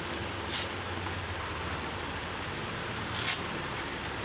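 A plastic-shelled elbow guard with fabric straps being handled, giving short rasping rustles twice over a steady background hiss.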